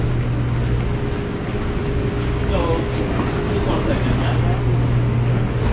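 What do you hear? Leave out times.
Indistinct talk in a shop, over a steady low hum of room tone.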